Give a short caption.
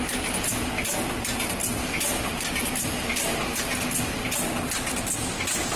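Automatic shoelace tipping machine running.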